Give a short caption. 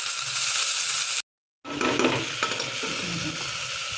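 Food sizzling in an open aluminium pressure cooker on a gas stove, with a metal spoon scraping and clinking against the pot now and then as meat and rice are stirred.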